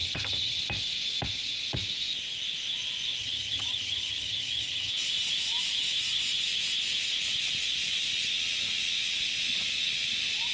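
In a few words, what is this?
hatchet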